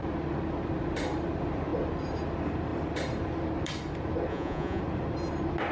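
Two sharp metallic clicks about two seconds apart from a jeweller's small tools cutting and closing a fine gold chain bracelet, over a steady background hum. A couple of brief soft hisses come earlier.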